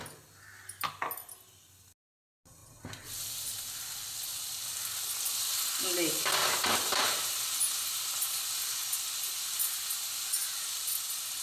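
Sprouted chickpeas sizzling steadily in a hot kadhai, with clinks from the pan's glass lid being handled at the start and a cluster of sharp utensil clinks against the pan about five and a half to six and a half seconds in.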